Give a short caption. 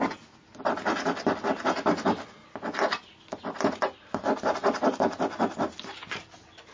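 A lotto ticket scratcher scraping the coating off a scratch-off lottery ticket in rapid back-and-forth strokes, in three runs with short pauses between them.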